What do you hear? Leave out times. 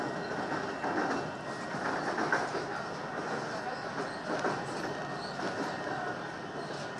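Passenger train running at speed, heard from inside the carriage: a steady rumble of wheels on rail, with occasional clacks as the wheels pass over rail joints.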